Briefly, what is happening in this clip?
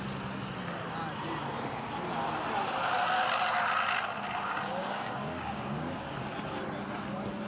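Track-day cars lapping a racing circuit, heard from the spectator stands.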